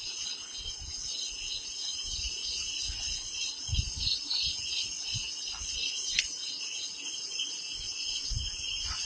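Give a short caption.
Night insects chirring in a steady, continuous chorus at several high pitches, with occasional low bumps underneath.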